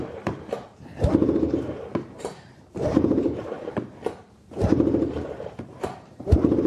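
2006 Arctic Cat M7 snowmobile's two-stroke twin being pulled over on the recoil starter: about four pulls, less than two seconds apart, each a short whirring turn of the engine that never catches. It is a no-start that the owner says just floods out however long it is pulled.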